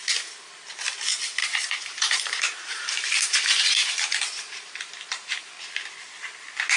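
Hands handling the plastic frame of a TYRC Sky Overlord folding drone: an irregular run of small clicks, taps and scrapes of plastic on plastic and on the table, busiest in the middle, with a sharper click about six and a half seconds in.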